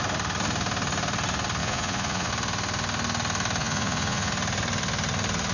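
Portable drum concrete mixer's small engine running steadily, turning the drum of freshly mixed concrete for a pour.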